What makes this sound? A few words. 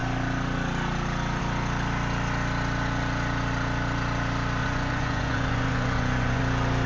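generator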